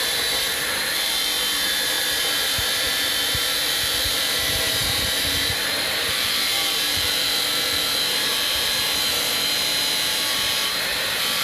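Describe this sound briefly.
Hitachi abrasive cut-off saw grinding through a square hollow steel tube: the motor's steady high whine over the rasp of the wheel biting the steel. The whine rises briefly a few times as the cut goes on.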